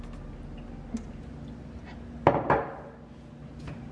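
Two quick clattering knocks of hard kitchen items against a counter about two and a half seconds in, with a short ring after them, over a steady low hum.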